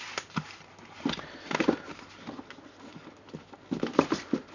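Books being handled on a wooden shelf: taps, knocks and scraping rustles in three bunches, the last ending in a sharp knock.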